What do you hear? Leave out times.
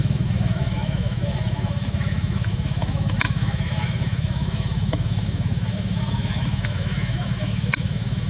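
Steady high-pitched insect drone of the forest, over a low hum, broken by three sharp clicks.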